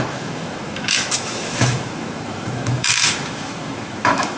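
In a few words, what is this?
lock pins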